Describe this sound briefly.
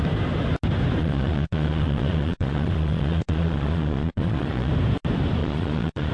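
Wind blowing across the microphone.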